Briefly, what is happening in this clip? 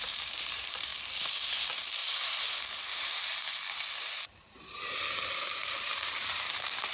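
Hamburger patties sizzling in a hot cast-iron skillet.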